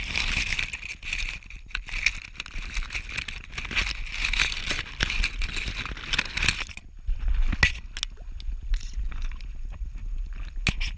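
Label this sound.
rustling vegetation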